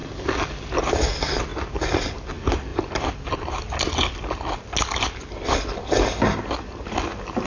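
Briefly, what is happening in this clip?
People eating spicy cold noodles close to the microphone: constant wet chewing and crunching clicks.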